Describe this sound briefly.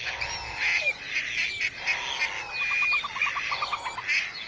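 Several birds singing and calling at once.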